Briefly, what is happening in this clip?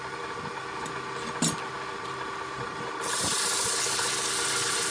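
Sandpaper held against a wooden disc spinning on an electric wood lathe: a steady rubbing hiss over the motor's hum, broken several times where the paper lifts off.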